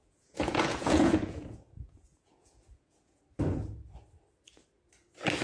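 Knocks and clatter from things being handled on a front-loading washing machine, in three separate bursts: about a second in, a little past halfway, and near the end.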